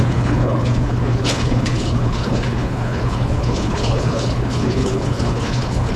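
Café room tone: a steady low hum with a few faint clinks and clatter.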